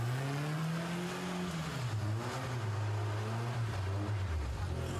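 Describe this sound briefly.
A pickup truck's engine revving up and down over and over as it spins doughnuts on wet sand, with the rough noise of the spinning tyres beneath it.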